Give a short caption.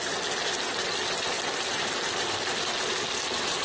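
Tomato pizza sauce bubbling and sizzling at the boil in a saucepan, a steady crackling hiss.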